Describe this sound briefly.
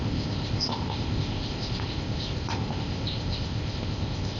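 Tennis balls being hit with rackets and bouncing on a hard court.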